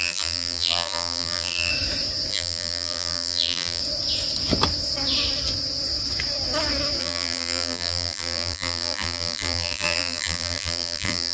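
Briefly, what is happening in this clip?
Wooden pestle pounding chili, garlic and seasonings in a mortar.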